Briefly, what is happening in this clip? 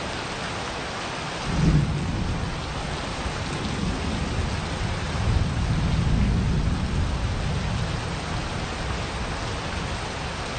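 Steady rain falling on wet paving and roofs during a thunderstorm, with thunder rumbling several times.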